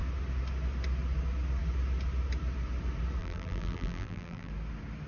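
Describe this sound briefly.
Toyota Surf driving on a motorway at about 100 km/h, heard from inside the cabin: a steady low rumble of engine and road noise.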